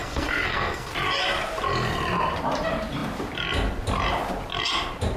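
Domestic pigs squealing in several bursts at feeding time.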